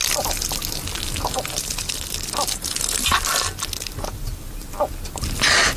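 Water pouring and splashing from a waterskin, with a few short sounds of someone drinking from cupped hands.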